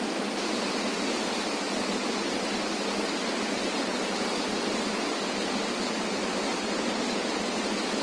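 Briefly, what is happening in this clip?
Small river waterfall cascading over rocks into a pool: a steady, unbroken rush of water with no deep rumble.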